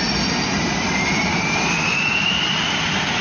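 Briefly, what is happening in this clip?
Saab JAS 39 Gripen C's Volvo RM12 turbofan running on the ground.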